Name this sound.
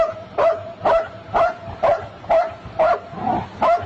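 dog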